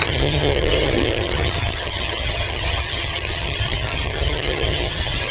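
Steady outdoor hiss with a low wind rumble on the microphone, and no gunshot.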